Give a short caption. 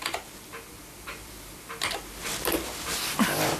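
A handful of separate, irregularly spaced key clicks from the IBM 5140 PC Convertible's keyboard as a DOS 'dir/w' command is typed and entered.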